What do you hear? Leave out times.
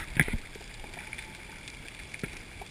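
Underwater sound picked up through a camera housing on a reef dive.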